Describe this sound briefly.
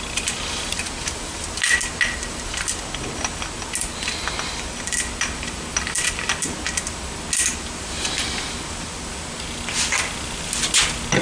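Irregular metallic clicks and clinks of steel transmission gears and shafts being handled and fitted into a Tomos A35 moped engine's aluminium crankcase half.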